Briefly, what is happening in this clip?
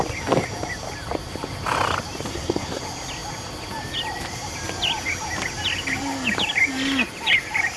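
Grassland ambience: a steady high insect drone.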